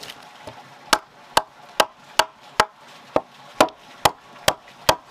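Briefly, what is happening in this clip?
A broad-bladed chopper hacking a notch into a round wooden log.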